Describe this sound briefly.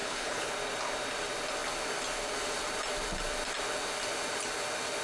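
Light metallic clicks and ticks as bolts on the liquid chamber of a Yamada pulsation dampener are turned by hand.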